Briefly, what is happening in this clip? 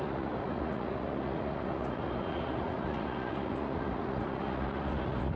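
Distant jet aircraft engines running steadily at the airport, a wide rushing noise with a faint high whine.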